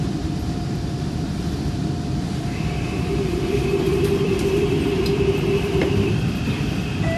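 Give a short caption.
Kawasaki C151 metro train's doors closing.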